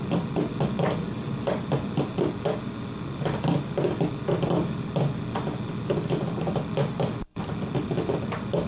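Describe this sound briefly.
Scattered light taps and clicks of hands and a spoon on a plastic high-chair tray and feeding bowl, irregular throughout.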